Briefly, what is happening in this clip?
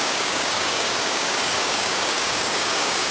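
Steady, even rush of a fast-flowing creek's water pouring over its rocky bed.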